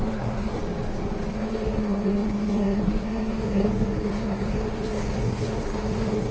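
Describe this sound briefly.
Scania K230UB city bus's rear-mounted five-cylinder diesel, heard from inside the passenger cabin while under way.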